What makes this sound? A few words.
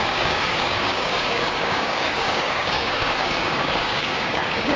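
applause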